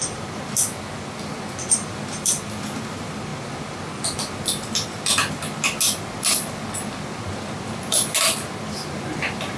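Irregular short, sharp metal clicks and clinks of small steel vacuum-hose fittings being handled and fastened by hand, busier in the second half.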